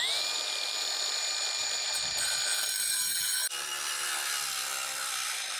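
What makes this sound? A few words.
angle grinder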